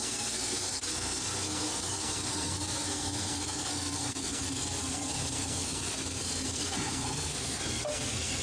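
Kitchen tap running steadily into a container in the sink, filling it with water. There is a light knock about eight seconds in.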